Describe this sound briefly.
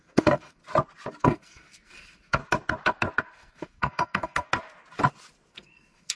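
Hammer blows on wood and nails, coming in runs of quick strikes with short pauses between, some hits ringing.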